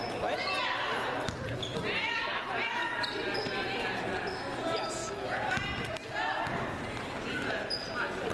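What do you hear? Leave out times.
Basketball bouncing on a hardwood gym floor, with people talking throughout in the echoing hall.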